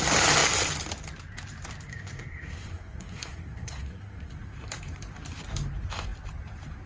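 Plastic packaging crinkling as it is handled, loudest about half a second in, then tailing off to faint scattered rustles and clicks.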